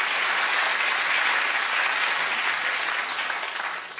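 Studio audience applauding steadily, the clapping dying away near the end.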